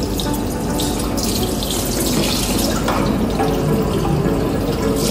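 Kitchen tap running steadily into a sink, with a few small knocks of things being handled under the water.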